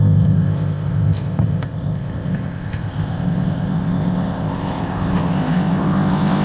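Small motorcycle engine running and drawing near, its steady engine note growing louder over the last few seconds.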